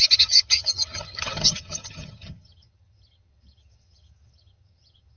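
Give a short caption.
Eurasian blue tits fighting inside a wooden nest box: rapid, harsh, high chattering calls over scuffling and wing-flapping thumps against the box.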